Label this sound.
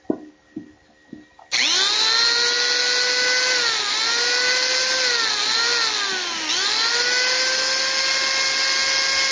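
angle grinder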